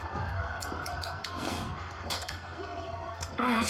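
A person licking powder off her fingers: a run of short, sharp mouth clicks and smacks over the first couple of seconds.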